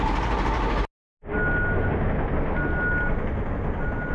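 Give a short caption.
Truck engine running.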